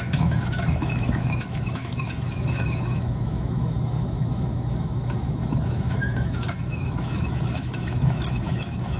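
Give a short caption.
Wire whisk stirring a thin liquid in a stainless steel saucepan, with continuous swishing and frequent light clinks and scrapes of the wires against the pan's sides and bottom. The liquid is a cocoa, butter and evaporated-milk mixture being heated toward a low boil.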